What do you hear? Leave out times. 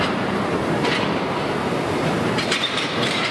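Hot steel rolling mill at work as a red-hot bloom runs through the stand on the roller table.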